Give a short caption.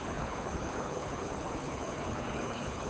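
Field ambience dominated by insects calling steadily, with two continuous high-pitched tones over an even hiss and a few faint, short high chirps.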